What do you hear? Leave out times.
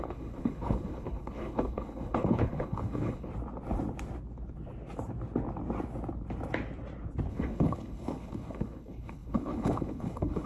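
Handling noise of a leather handbag and the things being packed into it: scattered rustles, taps and clicks.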